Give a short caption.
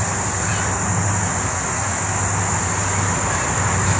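A steady, high-pitched insect drone runs throughout.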